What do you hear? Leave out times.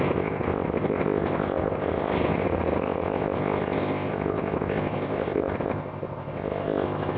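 Tractor engine running steadily with a rough, even drone while the tractor pulls tillage implements through the soil.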